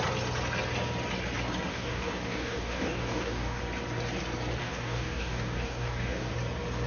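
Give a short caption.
Water running steadily from a tap into a milk-house sink, with a steady low hum underneath.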